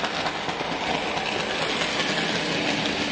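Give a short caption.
00 gauge model train running on the layout's track: a steady mechanical whirr and rattle of motor and wheels on the rails.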